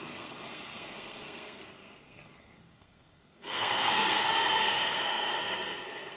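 A woman's deep yogic breath: a soft inhale lasting about two seconds, a brief pause, then a long, loud exhalation of about four seconds that fades away. The exhale is deliberately made loud, as a releasing breath.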